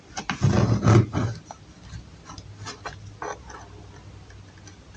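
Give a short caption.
Handling noises from a model engine house being turned and worked on by hand.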